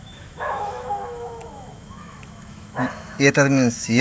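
A faint animal call in the background, one drawn-out cry with a wavering, slightly falling pitch that lasts about a second and a half from about half a second in; a man's voice starts near the end.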